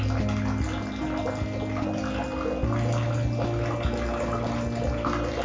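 Water running steadily out of the spout of a small wall-mounted instant electric water heater, its flow turned down so the water heats up.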